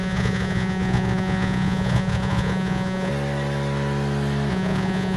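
Polaris RZR Turbo S's turbocharged twin-cylinder engine running loud at steady high revs during an all-wheel-drive burnout.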